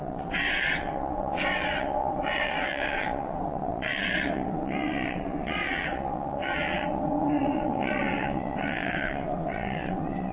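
A hooded crow cawing over and over, about one and a half harsh calls a second, over a steady low hum.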